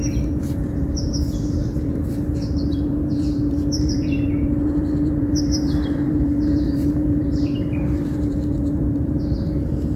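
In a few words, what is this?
bird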